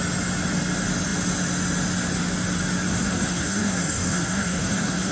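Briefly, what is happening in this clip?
2015 DMG Mori DMU 125 monoBLOCK 5-axis machining center running with a steady low hum and drone, its table traversing slowly under a dial test indicator during a table flatness check.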